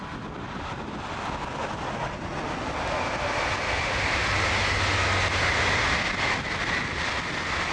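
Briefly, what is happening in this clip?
Shinkansen bullet trains of the 300 and 500 series passing at high speed, a loud rushing noise.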